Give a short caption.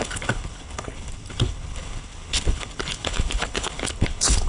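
A deck of tarot cards being shuffled by hand: irregular soft flicks, snaps and taps of the cards, with one card dealt onto the cloth-covered table.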